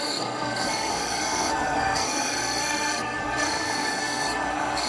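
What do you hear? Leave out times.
Brown & Sharpe 1236 Micromaster hydraulic surface grinder running, its wheel and 5 HP motor giving a steady whine.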